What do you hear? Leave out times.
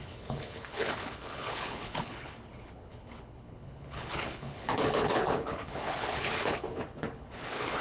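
Unboxing noises: cardboard and a plastic protective sheet rustling and crinkling, with light metallic clanks and scrapes as a thin laser-cut sheet-metal sign shifts against the box, in an irregular run of handling sounds.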